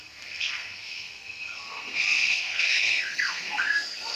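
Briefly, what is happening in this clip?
Eclectus parrot chirping and squawking: a string of short, high calls.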